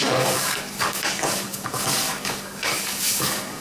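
A sheet of A4 paper being folded and creased by hand on a tabletop: short rustles and scrapes as fingers press and slide along the fold, the loudest about a third of a second in.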